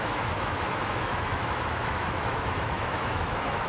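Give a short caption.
Steady rush of wind and road noise on a bicycle-mounted camera, with the bike moving at about 40 km/h in traffic.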